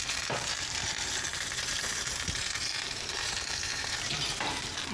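Roasting pan of stuffed whole redfish sizzling in a hot oven, with a few light knocks and clinks as the pan is handled.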